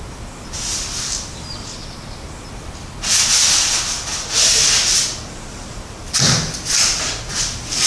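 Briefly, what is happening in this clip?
Paintbrush strokes on canvas.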